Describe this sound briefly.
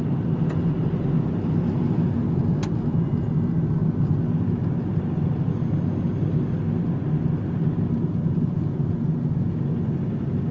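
Steady low rumble of a car's engine and tyres on the road, heard from inside the cabin while driving in slow traffic.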